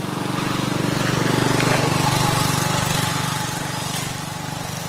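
A motor engine running steadily with a low hum, growing louder to about two seconds in and then fading, like a vehicle passing by.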